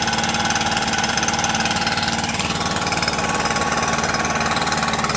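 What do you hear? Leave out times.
Stihl BR800X backpack blower's two-stroke engine idling.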